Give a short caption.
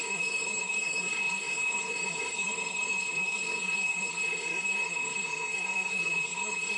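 Einhell Pressito hybrid compressor running steadily, sucking the air out of an inflatable beach ball through its hose. It is an even motor hum with a steady high-pitched whine over it.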